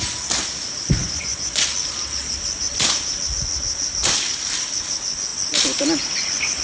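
Insects chirring in a steady high trill, with sharp clicks or knocks at uneven spacing, roughly every second or so.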